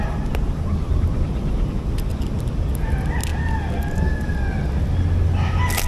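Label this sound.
rooster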